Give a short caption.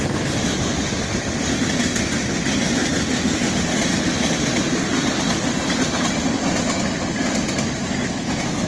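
Freight cars of a manifest freight train rolling past: the steady noise of steel wheels running on the rails, holding at an even level throughout.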